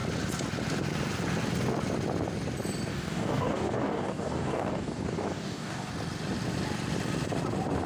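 Road traffic noise of passing vehicles, with a brief dropout about seven and a half seconds in.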